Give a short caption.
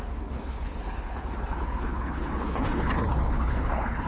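A car passing close by on the road.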